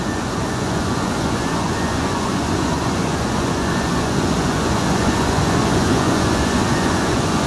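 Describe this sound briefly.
Steady rushing of a river waterfall.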